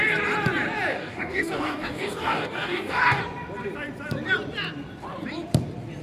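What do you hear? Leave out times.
Football players shouting and calling to each other during a training match, with a few sharp thuds of the ball being kicked.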